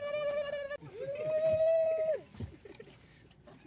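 A person's voice calling out at a turkey in two long held high notes, the second sliding up at the start and down at the end.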